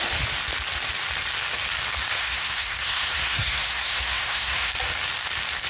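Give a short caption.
Water spinach and grasshoppers sizzling in a frying pan over a wood fire: a steady frying hiss with a few light clicks.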